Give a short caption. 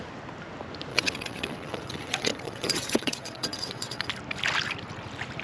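A small rainbow trout being let go from a wooden-framed landing net in shallow river water: scattered splashes, drips and sharp handling clicks as the net and hands dip into the water, over the steady rush of the river.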